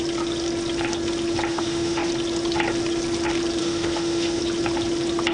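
Diced red bell peppers sizzling in hot oil in a frying pan, a steady hiss, with a kitchen knife clicking on a wooden cutting board every so often as a zucchini is diced. A steady low hum runs underneath.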